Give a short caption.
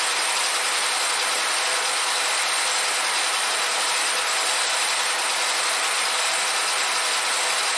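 Cylinder-head surfacing machine running steadily, its rotating cutter skimming the deck face of a VW 1.9 TDI cylinder head to flatten it.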